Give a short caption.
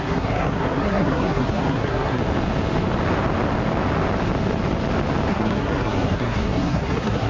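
Light aircraft's engine and propeller running steadily in flight, heard through heavy wind rush on an outside-mounted camera's microphone, with a faint steady tone underneath.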